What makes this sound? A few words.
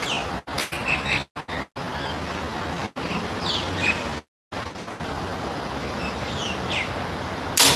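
bow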